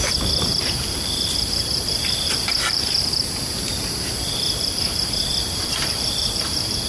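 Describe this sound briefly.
Crickets chirping in rapid pulsed trills, several at once at different pitches.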